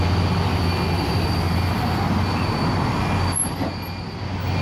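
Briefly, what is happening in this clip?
High-reach demolition excavator working on a building: a steady low engine hum with a thin, high-pitched squeal running over it, and scattered knocks and clatter of concrete and steel being torn down.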